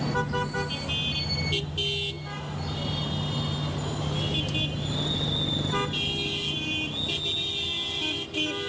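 Heavy city traffic with horns honking almost nonstop: many short and longer toots of different pitches overlap one another. Under them is the steady running of engines.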